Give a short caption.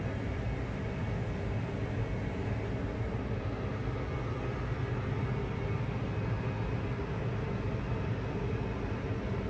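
Steady drone of a John Deere CP690 cotton picker, heard from inside its cab as it harvests down the rows: engine and picking heads running together under load.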